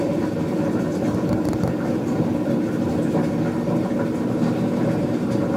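Steady background hum and hiss, with a few faint clicks.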